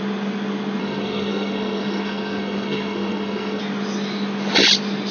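A steady low electrical hum with hiss, broken about four and a half seconds in by one short, loud burst of noise.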